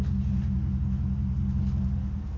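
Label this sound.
car engine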